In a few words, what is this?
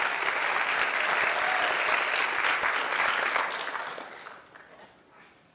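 applause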